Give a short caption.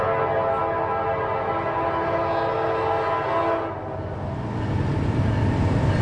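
Norfolk Southern freight train.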